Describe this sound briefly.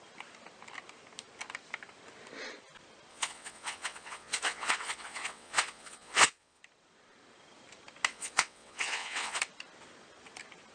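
Plastic clicks and rattles of a LEGO brick-built gun being handled and its parts worked by hand. Sharp clicks are scattered throughout.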